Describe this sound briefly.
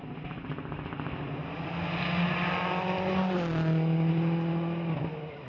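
Rally cars on a gravel stage, a Citroën C4 WRC among them, passing at speed one after another. The engines rev up and drop through gear changes, and the pitch falls as each car goes by, over the noise of tyres on gravel.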